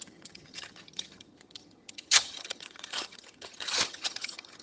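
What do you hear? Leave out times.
A trading card pack's wrapper crinkling as it is handled and torn open.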